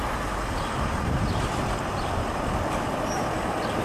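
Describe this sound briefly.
Steady road traffic and idling vehicle noise, swelling and fading gently as vehicles pass, with no siren yet.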